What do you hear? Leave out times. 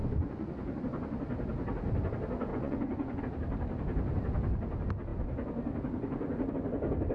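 The steam locomotive LMS 6233 Duchess of Sutherland, a four-cylinder Princess Coronation Pacific, working hard with a heavy train. Its exhaust comes as a continuous rumble, without separate beats, over wind on the microphone. A faint steady low hum runs under it in places.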